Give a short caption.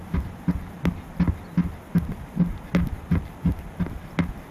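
Hammer blows on a large rubber tractor tire.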